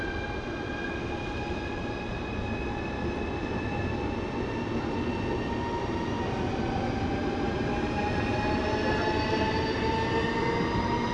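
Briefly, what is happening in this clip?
Two coupled ES1 'Lastochka' (Siemens Desiro RUS) electric multiple units accelerating away from the station.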